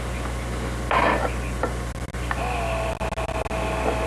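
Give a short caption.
Camcorder power-zoom motor whining on the built-in microphone.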